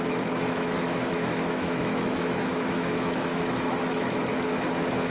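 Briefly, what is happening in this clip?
EPE foam extruder line running steadily: a constant machine hum with a hiss over it, at an even level throughout.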